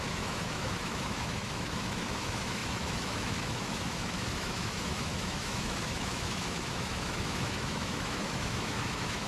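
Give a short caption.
Hot-spring waterfall pouring down a rock face close by: a loud, steady rush of falling water.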